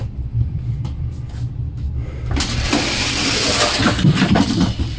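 Hot Wheels die-cast cars rolling fast down orange plastic track and through the loops: a rushing rattle of about a second and a half from about halfway in, ending in a few sharp clacks as the cars hit the end of the track.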